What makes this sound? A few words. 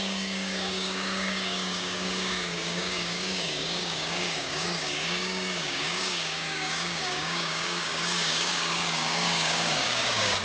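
tractor engine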